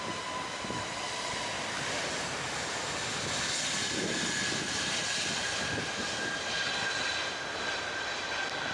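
Twin jet engines of an Airbus A320-family airliner at takeoff thrust during its takeoff roll: a steady jet rush with a high whine, swelling as the aircraft passes about three to five seconds in.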